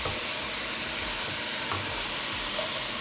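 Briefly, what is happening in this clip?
Shredded cabbage, carrot and peppers sizzling in hot oil in a metal pot as they are tossed with tongs, the steady sizzle broken by a few sharp clicks of the tongs against the pot.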